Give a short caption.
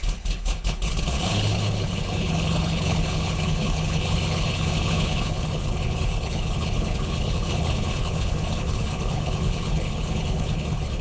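Cold start of a C5 Corvette's supercharged 5.7-litre LS V8, which has a BTR cam, long-tube headers, an LSA supercharger and a Z06 titanium cat-back exhaust.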